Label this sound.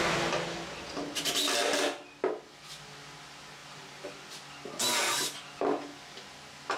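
cordless drill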